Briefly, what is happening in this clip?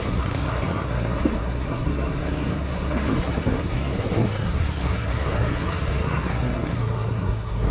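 Motorcycle running while being ridden at road speed: a steady low engine and road drone with no clear changes in pitch.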